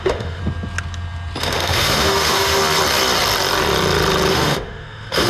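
Electric ratchet running a screw down for about three seconds, starting about one and a half seconds in, then a brief second burst near the end.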